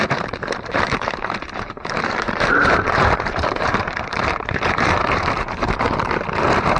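Clear plastic bag crinkling and crackling as it is handled and opened by hand, a steady dense rustle.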